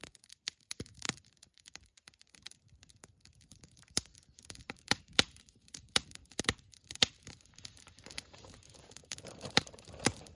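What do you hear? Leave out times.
Wood campfire crackling, with frequent irregular sharp pops and snaps.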